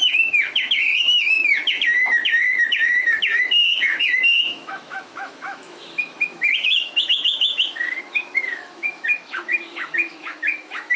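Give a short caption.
Caged Chinese hwamei singing.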